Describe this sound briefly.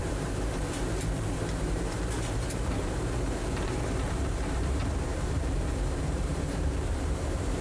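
Vintage electric locomotive running along the track, heard from inside its cab: a steady low rumble of traction motors and wheels on the rails.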